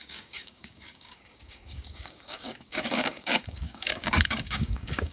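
An ox-drawn wooden plough dragging through dry soil, with the oxen and the ploughwoman stepping on the earth: irregular scraping and soft thuds that start about one and a half seconds in.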